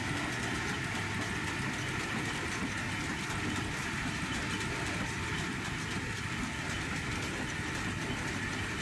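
Steam-powered sawmill running steadily: the steam engine and belt-driven mill machinery make a continuous, fast, even clatter.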